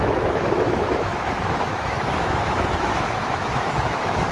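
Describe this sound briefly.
Steady rushing of a fast white-water river beside the road, mixed with wind on the microphone and tyre noise from a moving car.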